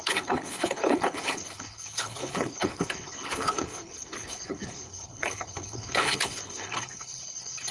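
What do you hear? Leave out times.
Insects chirring steadily in a high pitch, with a fine pulsing, and scattered knocks and clatter on top.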